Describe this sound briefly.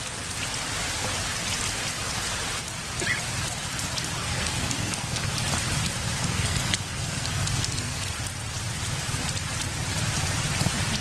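Heavy rain falling steadily: a dense, even hiss peppered with many small drop hits.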